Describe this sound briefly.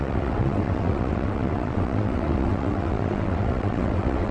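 A large engine running steadily, an even low rumble with a hum that does not change speed.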